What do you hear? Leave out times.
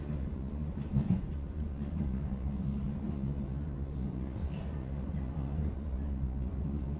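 Cabin noise of a Vienna U-Bahn Type V metro car running on its line and pulling into a station: a steady low rumble of wheels on track.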